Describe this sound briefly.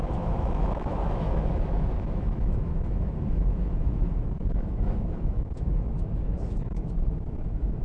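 Sportbike engine revving up and down.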